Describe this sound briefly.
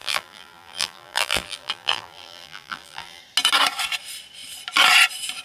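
Plastic rice paddle tapping and scraping against a metal plate and a metal steamer basket while food is served. There are scattered light clicks.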